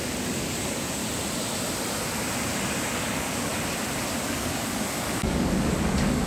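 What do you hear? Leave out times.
Steady roar of rushing water from the rapids and cascades of Iguazu Falls.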